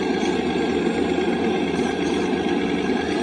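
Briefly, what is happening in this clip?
Scale RC hydraulic excavator, a long-reach CAT model, with its hydraulic pump running steadily as it works.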